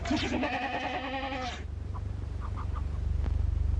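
A farm animal bleating once, a wavering call lasting about a second and a half, followed by a low steady rumble.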